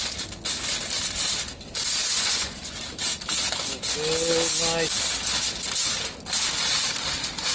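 Aluminium foil crinkling and rustling in irregular bursts as it is folded and pressed tightly around a brisket.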